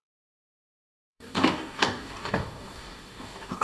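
Dead silence for about the first second and a half, then three sharp knocks on a wooden door about half a second apart, and a louder clack near the end as the door is opened.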